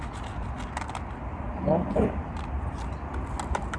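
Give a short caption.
Wind buffeting the microphone as a steady low rumble, with scattered light clicks and ticks from fishing tackle being handled.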